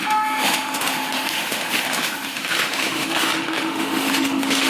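Paper wrapping rustling and crinkling in a run of quick rustles as a parcel is handled and opened.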